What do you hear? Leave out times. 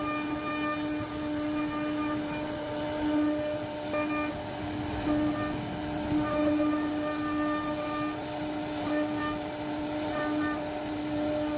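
CNC router spindle running at a steady high whine as its bit carves a relief pattern into a wooden door panel, with the hiss of the cutting over it.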